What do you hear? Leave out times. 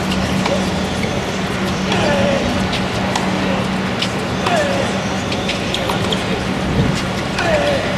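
Tennis stadium crowd ambience: scattered spectator voices over a steady low hum.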